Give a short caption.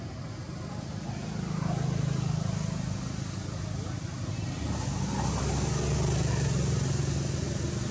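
Low rumble of passing motor vehicles, swelling and fading a few times, with indistinct voices in the background.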